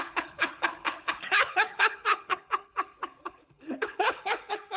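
A man laughing hard in quick rhythmic bursts, about four to five a second. He breaks off briefly past three seconds in, then starts laughing again.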